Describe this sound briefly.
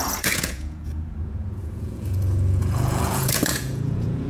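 Small die-cast toy cars knocking and clacking together: about four sharp clacks, each after a short rolling or sliding scrape, over a low steady hum.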